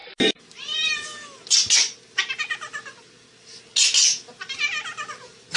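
A cat meowing several times, the calls rising and falling in pitch, some short and loud, over a faint steady hum.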